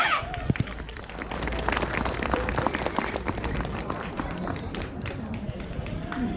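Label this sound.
group shout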